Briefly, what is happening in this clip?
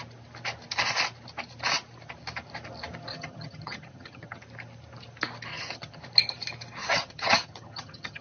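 Ramen noodles slurped from a small bowl in quick runs of short, loud slurps, several times, with quieter chewing between. A faint steady low hum sits underneath.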